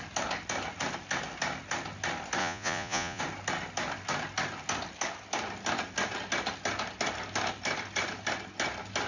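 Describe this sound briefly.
Homemade magnet-engine mechanism on a bicycle frame running.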